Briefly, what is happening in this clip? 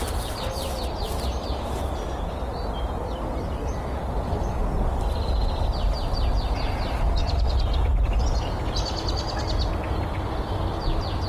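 Outdoor ambience: birds singing in short, rapid trills that recur several times, over a steady low rumble.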